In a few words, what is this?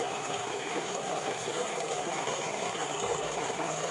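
combine harvester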